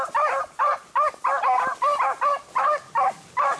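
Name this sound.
beagle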